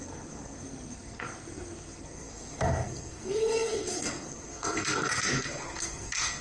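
Crockery clinking and knocking as cups and milk are handled: a handful of sharp knocks, the loudest about three seconds in, a quick cluster around five seconds and another near six.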